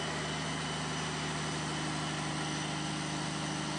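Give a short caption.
Small electric motor of a toy boat running steadily with a low hum and a faint high whine above it.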